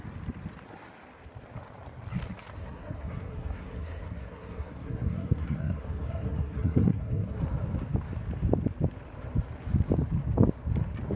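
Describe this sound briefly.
Wind buffeting the microphone of a mountain bike riding over a dirt trail, with many short knocks and rattles from the bike over bumps.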